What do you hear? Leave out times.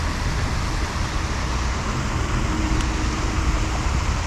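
Steady rushing noise of flowing river water, even and unbroken, with a low rumble underneath.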